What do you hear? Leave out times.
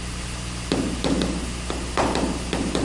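Chalk tapping and scratching on a chalkboard as figures are written.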